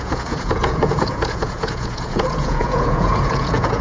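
Soft brush scrubbing a water-corroded power steering control module in a plastic tub of warm soapy water: irregular wet rubbing and swishing with many small clicks and knocks as the board shifts against the tub.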